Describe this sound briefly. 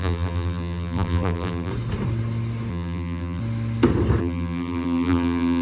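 Diesel engine of a Mack LR rear-loader garbage truck with a Leach Alpha III body running at idle.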